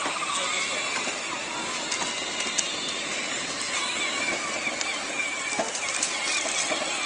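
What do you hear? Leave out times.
Battery-powered ride-on toy tractors driving, their electric motors and gearboxes giving a steady, slightly wavering whine over the rumble of hard plastic wheels on asphalt, with occasional small clicks and knocks.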